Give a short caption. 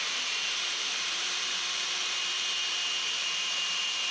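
Black & Decker corded drill spinning a mounted grinding stone against the metal intake opening, grinding the port out to a larger size: a steady high grinding whir.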